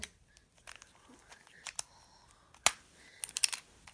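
Plastic pieces of a Calvin's Puzzle 3x3x5 cuboid clicking as it is worked apart by hand: a few separate sharp clicks, the loudest a little past the middle, then a quick run of clicks near the end.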